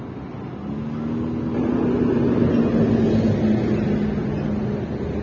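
Car engine running close by with traffic noise: a steady low hum, swelling louder about two seconds in.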